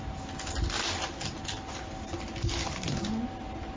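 Foil trading cards and a pack wrapper handled in the hands: faint rustles and a few sharp flicks as the cards slide past one another, the loudest about two and a half seconds in.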